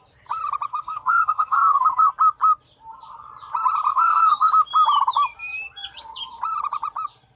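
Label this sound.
dove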